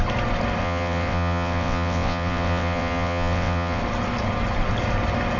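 Small electric motor of a miniature belt-driven water pump running with a steady whine, and water splashing from the pump's spout.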